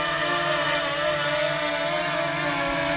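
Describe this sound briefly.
Small quadcopter drone (DJI Mini 2) lifting off and hovering close overhead.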